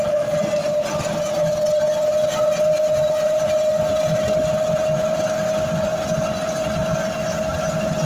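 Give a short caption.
Vehicle engine and road noise heard from inside a moving vehicle, with a steady whine held throughout over a low rumble.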